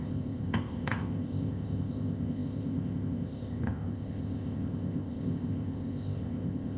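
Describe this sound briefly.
Metal spoon clinking a handful of times against a bowl of melted chocolate as it is lifted, poured from and stirred.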